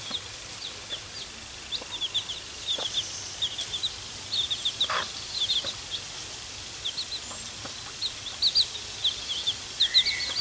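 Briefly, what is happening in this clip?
Chicks peeping continually in quick, high little cheeps, with a few faint clicks among them.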